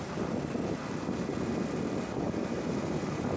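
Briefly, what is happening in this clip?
Steady wind rush buffeting the microphone of a moving motorcycle, with engine and road noise beneath it.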